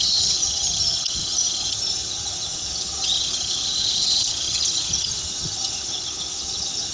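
Common kingfisher giving a few short, sharp, high-pitched single call notes, faint and spaced out, the strongest a little under a second in.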